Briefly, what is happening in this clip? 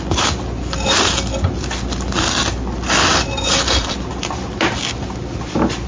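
A string of faint taps and clicks as finished sourdough English muffins are tapped and lifted off a flat skillet; tapped like this, a done muffin sounds hollow inside.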